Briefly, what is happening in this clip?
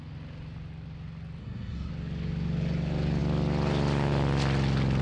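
A Goodyear FG-1D Corsair's Pratt & Whitney R-2800 eighteen-cylinder radial engine runs at full takeoff power as the plane rolls past.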